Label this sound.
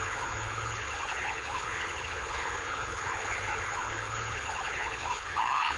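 heron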